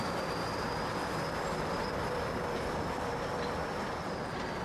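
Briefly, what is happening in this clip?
Heavy KrAZ truck and a trolleybus driving past in street traffic.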